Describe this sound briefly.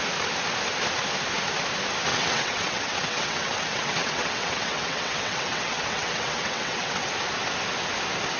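Waterfall plunging over a rock face into a pool.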